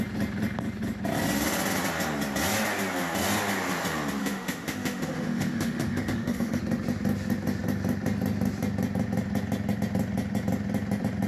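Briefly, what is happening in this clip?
Yamaha F1ZR two-stroke motorcycle idling through an aftermarket split ('belahan') exhaust with a crisp, rapid rattle.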